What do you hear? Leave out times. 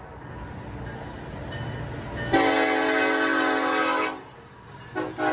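Diesel freight locomotive horn sounding two long blasts.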